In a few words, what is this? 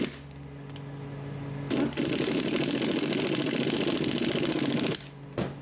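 air ratchet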